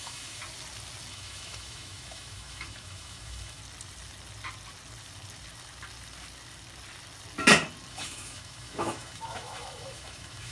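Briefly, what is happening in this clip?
A pot of afritada simmering faintly under its lid.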